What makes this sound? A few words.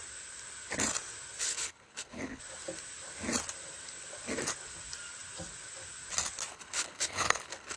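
ferro rod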